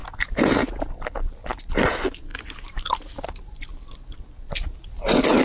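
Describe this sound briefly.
Close-miked eating: noodles in a thick, saucy coating are slurped into the mouth in several drawn-out slurps.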